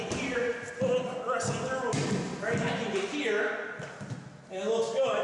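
A man's voice talking, with a few thuds of bodies landing on a wrestling mat during a takedown.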